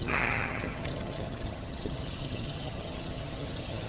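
Flour pushed off a plate with a wooden spatula into melted butter in an aluminium pan: a brief rush of noise just after the start. Then the butter and flour sizzle faintly with light crackles as a roux begins to cook over a low flame.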